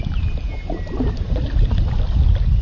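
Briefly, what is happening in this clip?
Kayak paddle dipping and splashing in the water, with water lapping and gurgling against the hull over a steady low rumble.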